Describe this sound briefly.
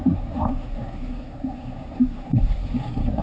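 Ocean chop slapping and knocking against the plastic hull of a Jackson Kraken fishing kayak: a string of irregular thumps over a low rumble of moving water.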